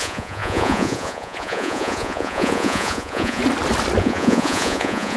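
Mountain river water rushing over a gravel bed, with wind buffeting the microphone in soft gusts.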